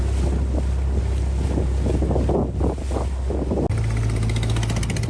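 Motorboat engine droning steadily, with wind buffeting the microphone and water rushing past the hull. About three and a half seconds in, the engine hum jumps to a higher pitch with a fast, even pulsing.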